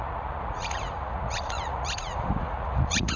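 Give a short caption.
A dog's rubber squeaky toy squeaking in quick groups of short, falling squeaks as it is bitten.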